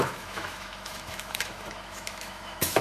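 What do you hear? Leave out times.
Semi-automatic coffee valve applicator machine at work.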